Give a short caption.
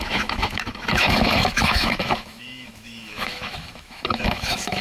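Handling noise from a GoPro camera held in the hand.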